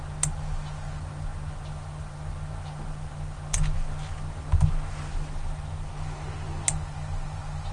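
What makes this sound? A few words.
computer mouse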